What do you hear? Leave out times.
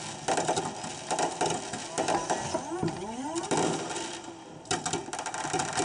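Sped-up, reversed recording of a fireworks display: the bangs and crackles run together into a dense, rapid rattle like a ratchet.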